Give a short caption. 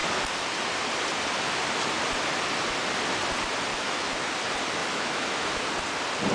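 Heavy rain pouring down steadily on trees and a wooden deck.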